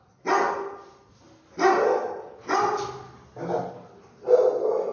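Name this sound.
dog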